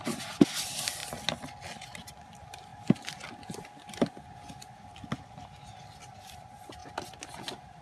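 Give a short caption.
Hands handling an album box set's cardboard packaging and discs: scattered clicks and taps as discs are lifted from their tray.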